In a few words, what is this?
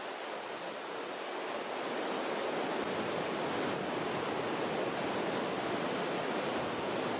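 river rapids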